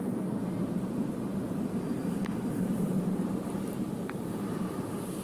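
Automatic tunnel car wash heard from inside the car cabin: a steady, low, muffled wash noise of the machinery working on the car, with two brief sharp clicks about midway.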